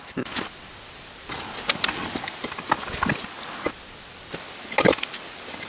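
Scattered light clicks and knocks of metal parts and a hex key being handled on a plywood workbench board, with a sharper knock about four and a half seconds in and a short clatter near the end.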